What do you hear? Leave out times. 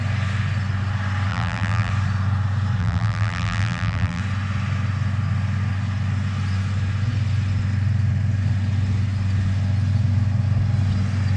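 Diesel engine of a Case IH Steiger 9330 four-wheel-drive tractor running steadily as it pulls a hay merger through the field, growing gradually louder as it approaches.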